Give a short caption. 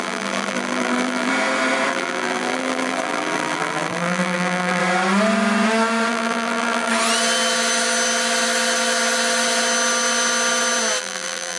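Electric motors of a radio-controlled model hydroplane run on the bench. The whine climbs in steps to a held pitch.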